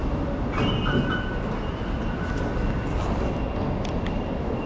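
Metro fare gate beeping as a transit card is tapped on its reader, a click and two short high beeps about a second in, over a steady low rumble of station noise.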